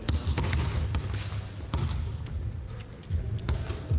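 Basketballs bouncing on a hardwood court, many irregular thuds from several balls at once.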